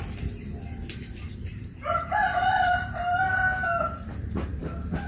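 A rooster crowing: one long cock-a-doodle-doo of about two seconds starting about one and a half seconds in, then a fainter crow beginning near the end. A few light clicks are heard in between.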